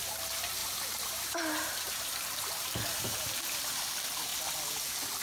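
Water running steadily in a stream, an even rushing hiss, with one short sharp sound about one and a half seconds in.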